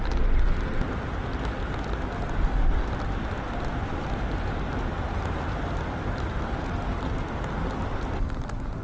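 Steady rain falling, an even hiss, with a couple of louder low rumbles in the first three seconds.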